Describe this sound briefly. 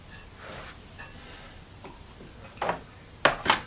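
Handling noises on a wooden workbench.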